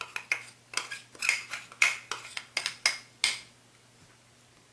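Metal spoon clinking against glass bowls as cornstarch is scraped out of a small glass bowl into a mixing bowl. It makes a quick run of about a dozen clinks that stops about three seconds in.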